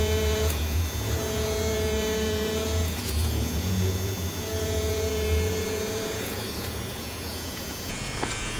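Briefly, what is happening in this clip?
DragonHawk Mast Archer wireless rotary tattoo machine running with a steady electric hum as its needle pulls lines into fake skin.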